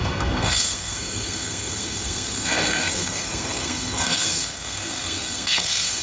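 Fiber laser tube cutter cutting 32 mm stainless steel tube: a steady hiss of the gas jet at the cutting head, starting sharply about a second in, with a few brief louder surges as holes are pierced and cut.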